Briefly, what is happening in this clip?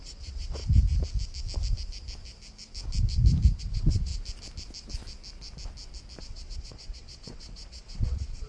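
A steady, fast-pulsing high trill of singing insects.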